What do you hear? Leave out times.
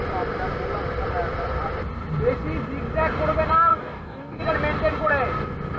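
Steady riding noise from a Honda CBR150 motorcycle at highway speed: engine hum and wind rush on a helmet-mounted microphone.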